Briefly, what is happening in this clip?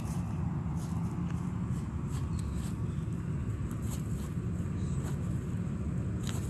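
Armadillo rooting and nosing through dry grass and leaf litter, making irregular rustles and crackles, over a steady low rumble.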